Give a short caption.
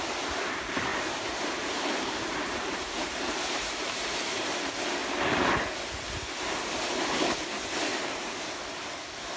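Wind buffeting the microphone: a steady rushing noise throughout.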